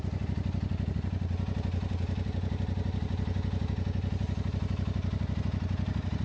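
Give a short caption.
Aprilia Tuareg 660's 659 cc parallel-twin engine idling steadily after an electric start.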